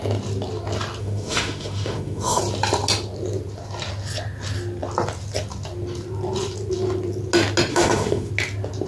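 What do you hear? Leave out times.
A person chewing and crunching mouthfuls of crisp snack food, with irregular crunches and a few louder bites.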